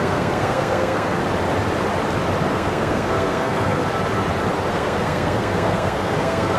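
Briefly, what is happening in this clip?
Steady rushing noise of running water, unchanging throughout, with a few faint short tones scattered through it.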